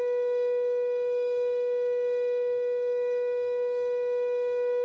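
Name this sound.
siren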